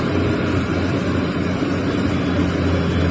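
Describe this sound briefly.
Small rice combine harvester running steadily as it cuts and threshes rice, its engine and machinery making a loud, even drone with no let-up.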